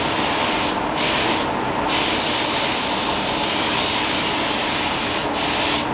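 Spray gun hissing as compressed air atomises paint. The hiss starts and stops with the trigger: one long pass broken by several short pauses. A steady hum runs underneath.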